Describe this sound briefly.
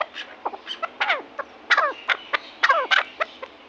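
Chukar partridge calling.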